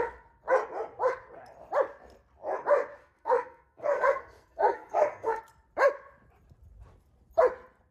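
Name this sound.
dog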